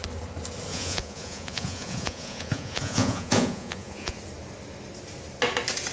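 Metal baking tray of bread rolls being pulled out of the oven, clanking and scraping against the oven rack in a series of sharp knocks. A burst of rattling comes about five and a half seconds in, as the tray is moved onto the counter.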